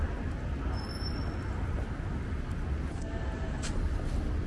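Busy city street ambience: a steady low rumble of road traffic, with faint voices of passers-by.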